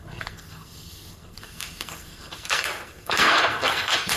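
Clear plastic cover film being peeled back from the glue-coated canvas of a diamond painting kit and pressed back down, crackling and clicking. It starts about two and a half seconds in, after a quiet stretch.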